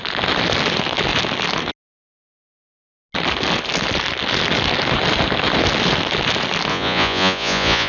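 Dense crackling and crunching, like vegetable flesh being cut and broken away, in two stretches with a dead-silent gap of about a second and a half between them about one and a half seconds in.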